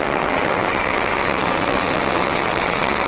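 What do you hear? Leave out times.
Powered paraglider's engine and propeller running steadily in flight, with its pitch wavering slowly.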